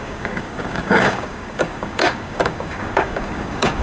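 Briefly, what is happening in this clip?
Irregular sharp metallic clicks and clinks of a 22 mm spanner working on the back nut of a handlebar-mounted push-button switch as the nut is tightened.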